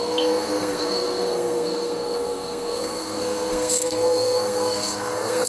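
Upright vacuum cleaner running steadily with a constant motor whine as it is pushed over thick shag carpet. A couple of clicks come about three and a half seconds in, and a loud thump just before the end.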